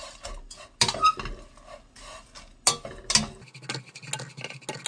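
Two wooden spatulas tossing small dried anchovies around a dry nonstick frying pan, dry-roasting them: a rustling scrape of the crisp little fish with irregular clacks of wood against the pan. Sharper knocks come about a second in and around three seconds.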